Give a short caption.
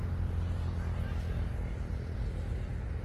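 Outdoor football-pitch ambience.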